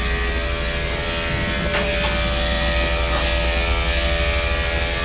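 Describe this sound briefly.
Andis electric dog grooming clipper running with a steady buzz as it shears the coat on a dog's hind leg.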